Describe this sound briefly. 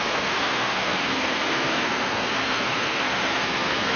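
Steady background noise in a quiet church.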